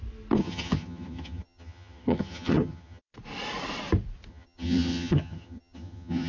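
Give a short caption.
Books being set down forcefully and shoved into place on a wooden bookshelf.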